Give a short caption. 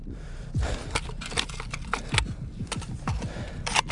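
An AKM's action being worked by hand: a series of irregular sharp metallic clacks and rattles from the bolt carrier and charging handle as the shooter tries to clear a stuck case.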